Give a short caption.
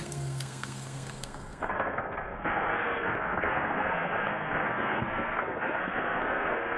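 A car tire rolling onto plastic bottles of coloured water on gravel: crackling and popping plastic over a low engine hum.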